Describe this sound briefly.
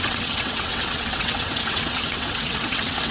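Garden rock waterfall, thin streams of water falling over stacked stones and splashing steadily into a koi pond, with many small splashes and a faint steady low hum underneath.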